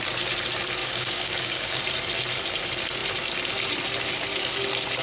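Steady hiss of the couscous sauce cooking in the pot, with faint crinkling of a paper sachet as saffron colouring is shaken into it.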